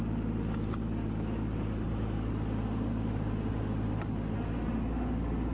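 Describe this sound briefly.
Compact tractor engine running at a steady speed as the tractor is driven slowly forward through brush and fallen branches.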